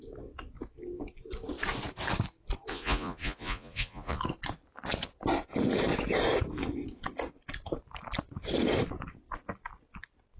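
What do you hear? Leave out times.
Close-miked mukbang eating: loud, irregular wet chewing, smacking and slurping of food coated in thick sauce, with crunchy bites.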